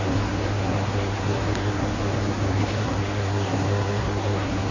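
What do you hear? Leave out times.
Steady fan or air-conditioning hum with a low drone. A few faint clicks come from small screws being fitted by hand into the instrument's metal magnet gripper.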